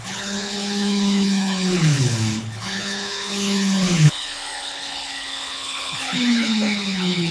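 Electric motor of a handheld corded power tool running with a high whine, slowing and picking up again several times, about four times in all, as it is worked against the bus's metal framing.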